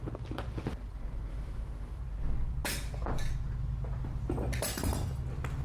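Footsteps on a debris-strewn floor: a few scattered sharp crunches and clicks, loudest about two and a half seconds in and again around four and a half seconds in, over a steady low hum.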